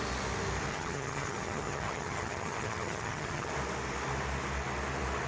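Steady low engine hum under a constant rushing noise, typical of a vehicle on the move.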